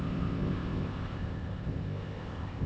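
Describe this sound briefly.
Off-road vehicle engine revving hard under load, the revs swelling up and down several times, over a steady rush of spinning tyres and sand: a vehicle stuck in sand being pulled out with a tow strap.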